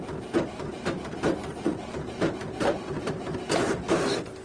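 Ricoh GX7000 gel-ink inkjet printer printing a configuration page: a run of short mechanical strokes about two a second as the print head and paper feed work. Near the end comes a longer, louder whir as the printed sheet feeds out, then a steady low hum.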